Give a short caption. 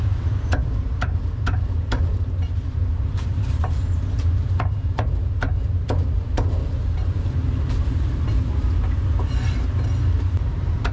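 Meat cleaver chopping roast duck on a thick round wooden chopping block: irregular sharp chops, some in quick runs, over a steady low rumble of street traffic.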